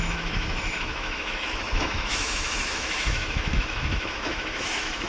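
Heil Big Bite rear-loader bin lorry running steadily while it works a skip, with a faint beep about half a second in. A short hiss comes about two seconds in, and a smaller one near the end.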